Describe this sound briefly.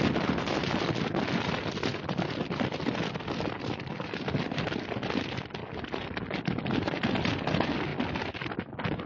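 Wind buffeting the microphone: a steady, loud rush with frequent gusty flutters.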